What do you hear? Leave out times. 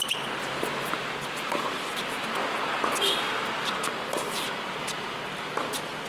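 Tennis ball being struck by racket strings and bouncing on a hard court during a singles rally.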